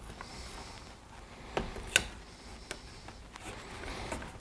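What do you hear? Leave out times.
Hands pressing and rubbing foil tape down along the crack of a plastic bumper cover, with soft rubbing and crinkling and a scattering of light clicks.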